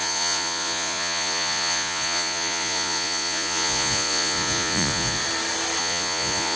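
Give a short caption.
T-Rex 450-class electric RC helicopter hovering near the ground: a steady whine from its electric motor and spinning rotor blades, holding several tones at once.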